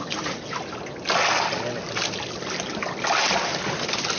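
Sea water splashing and lapping against the side of a small fibreglass outrigger boat, with several short splashes over a steady wash.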